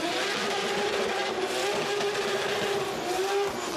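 Drift car's engine held at high revs while the car slides sideways, with a broad hiss of spinning, smoking tyres under the steady, slightly wavering engine note, which dips briefly near the end.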